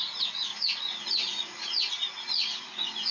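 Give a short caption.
Chickens and small birds chirping in a busy, continuous chatter of short high chirps.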